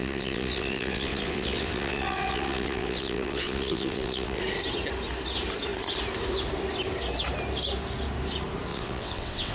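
Small birds chirping repeatedly, short quick high chirps throughout, over a steady low background hum.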